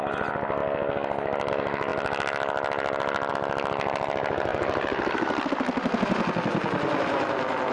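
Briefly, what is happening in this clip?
Bell AH-1 Cobra attack helicopter flying a low, close pass: the two-blade main rotor's rapid, loud blade slap, the classic Huey sound, over the whine of its single engine. The pitch falls as it passes.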